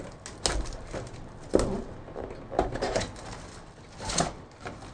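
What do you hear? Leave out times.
Cardboard trading-card box being handled and torn open: a string of short rustling, scraping and tearing sounds.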